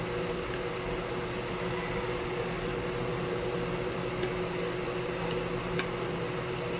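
Steady machine hum with a constant hiss and a couple of steady tones, unchanging throughout, with a few faint clicks about halfway through.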